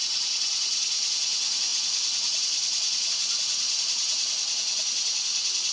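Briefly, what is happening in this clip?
Steady insect chorus.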